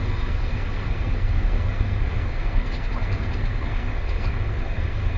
The Seagull on The Bund, Shanghai - Strange noise
Strange noise, Binaural recording, Zoom H6+ Soundman OKM II
Shanghai, China